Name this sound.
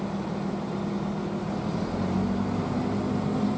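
diesel train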